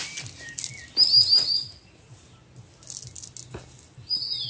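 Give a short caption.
Small songbird singing.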